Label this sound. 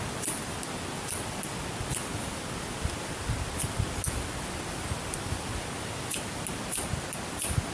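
ferro rod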